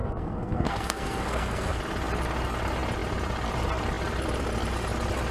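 Cabin noise of a light aircraft rolling down a runway: a steady low drone under rushing noise, which grows brighter and hissier about a second in.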